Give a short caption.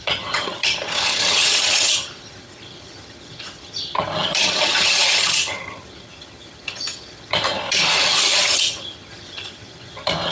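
Hand-cranked circular sock machine knitting rounds, its latch needles clattering as the cams pass over them.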